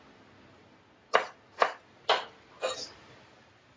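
Kitchen knife chopping jackfruit bulbs on a wooden cutting board: four sharp knocks about half a second apart, starting about a second in.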